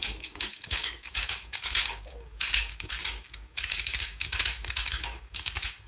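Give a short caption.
Dex magnetic padlock being picked in the hands: fast, dense runs of small metallic clicks and rattles from the shackle and body being worked.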